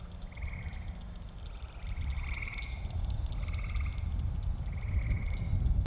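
Frogs calling at dusk: short trilled calls about half a second long, repeating roughly once a second. Under them runs a thin, steady, high pulsing buzz and a low rumble.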